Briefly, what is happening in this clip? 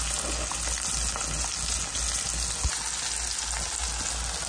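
Battered brook trout frying in hot oil in a cast-iron skillet.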